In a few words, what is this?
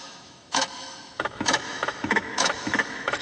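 clock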